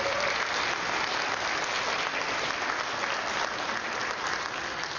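Audience applauding loudly and steadily as the curtains close at the end of a scene.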